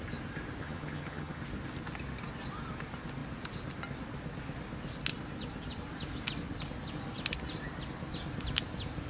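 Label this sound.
food handling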